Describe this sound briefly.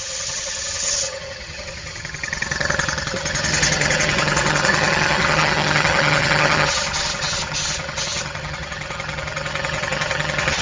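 Compressed air blasting from a handheld blow gun onto a wet concrete floor.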